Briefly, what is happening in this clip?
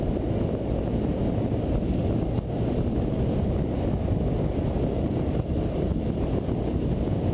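Wind rushing over the microphone of a motorcycle at steady road speed, a dense low rumble, with the steady drone of a BMW R1200R's boxer twin engine underneath.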